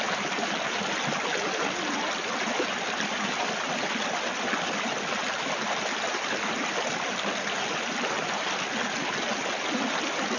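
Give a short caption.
Shallow river water rushing and burbling steadily over rocks, an even, unbroken wash.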